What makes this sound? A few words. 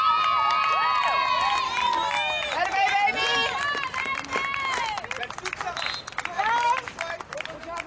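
cheering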